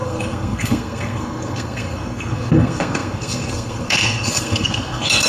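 Kitchen clatter of dishes and utensils being handled: a single knock about two and a half seconds in, then a few clinks, one near the end with a short metallic ring.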